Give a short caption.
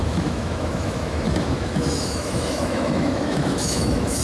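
Freight train of autorack cars passing close by at speed: a steady rumble and clatter of steel wheels over the rail joints.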